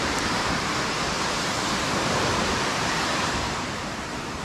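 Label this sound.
ocean waves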